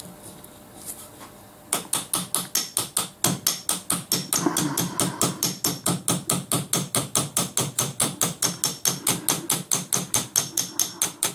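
Small hammer tapping a steel punch against the spindle of a lathe live centre, driving the bearing up to seat it. The light, even taps start about two seconds in, run at about five a second, and stop shortly before the end.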